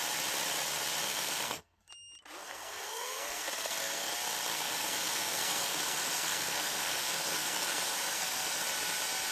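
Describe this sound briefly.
Parkside PKSA 40-Li A1 dual-battery cordless electric chainsaw cutting through a log section with a steady motor whine.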